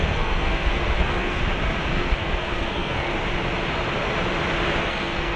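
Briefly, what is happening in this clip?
Airbus A350-1000's Rolls-Royce Trent XWB-97 turbofans running at taxi power: a steady jet whine and rumble.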